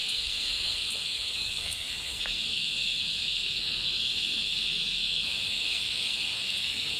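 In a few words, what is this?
cicada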